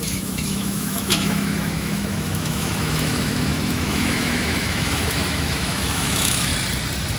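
Road traffic: a motor vehicle engine running close by, a steady low drone over a rushing hiss. It grows louder about a second in.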